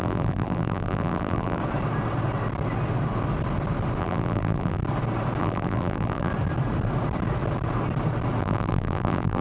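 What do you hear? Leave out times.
Astra's road noise heard from inside the cabin while cruising on a highway at about 120–130 km/h: a steady low hum of engine and tyres under an even rush of wind and road noise.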